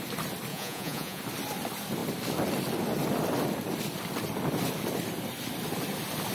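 Steady rushing noise of heavy rain and wind buffeting the microphone over a flooded street, swelling a little between about two and four seconds in.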